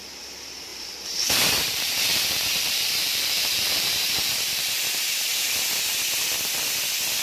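Aluminium stovetop pressure cooker letting off steam through its weight valve: a faint hiss, then about a second and a half in a loud, steady jet of steam starts and keeps going. This is the cooker's 'whistle', the weight lifting once the pressure inside has built up.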